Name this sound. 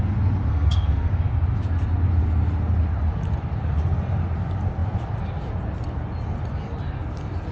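voices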